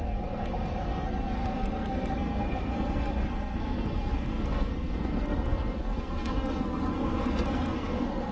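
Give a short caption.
SODI LR5 rental kart's 160 cc four-stroke engine running under racing load, heard close up on board, its pitch rising and falling gently as the kart slows for corners and accelerates out of them.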